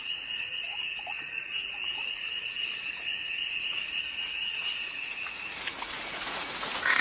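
Steady, high-pitched chorus of forest insects or frogs calling, holding two constant pitches. About five and a half seconds in it stops and gives way to rustling and a few sharp snaps of vegetation.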